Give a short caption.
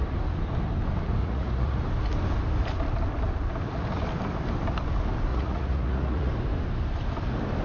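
Wind rushing over the microphone while riding along a gravel track, with tyres rolling on the gravel and scattered small ticks and crunches.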